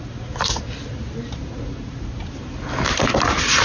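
Paper pages of a hardcover picture book being turned, with rustling and crinkling starting about three seconds in. A brief soft noise comes about half a second in.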